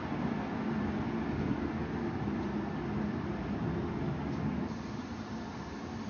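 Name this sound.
ship machinery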